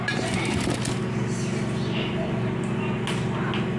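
A few light clicks of a utensil against a pot of spaghetti and meat sauce in the first second, with one more about three seconds in, over a steady low hum.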